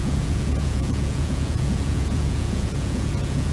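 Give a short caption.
Steady white noise for soothing a colicky baby to sleep: an even, unbroken hiss, heaviest in the bass.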